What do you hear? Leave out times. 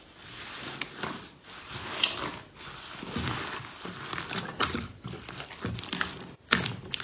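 Hands squeezing, poking and stretching slime.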